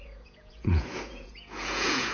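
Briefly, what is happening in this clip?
Small birds chirping faintly in outdoor ambience, broken by several short noisy rushes.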